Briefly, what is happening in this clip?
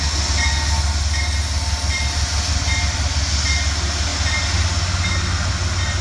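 Amtrak passenger train behind a GE Genesis diesel locomotive approaching and rolling past.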